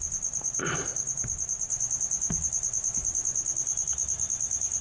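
Insect chirping: a high, evenly pulsing trill that goes on steadily, with a faint tap or two.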